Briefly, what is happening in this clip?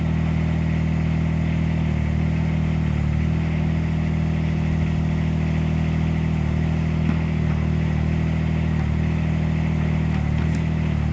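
Small Kubota diesel engine of a GroundHog KH20D mini excavator running steadily under hydraulic load while the machine tracks and moves its arm.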